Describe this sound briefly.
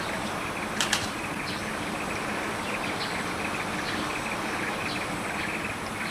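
Outdoor tropical ambience.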